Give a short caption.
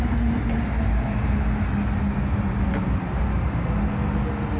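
Cabin noise of an MTR M-Train electric multiple unit under way: a steady low rumble of wheels and running gear with a low hum.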